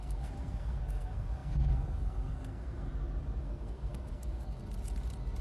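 Steady low rumble inside a car cabin, swelling briefly about one and a half seconds in, with faint clicks of someone chewing a gummy candy.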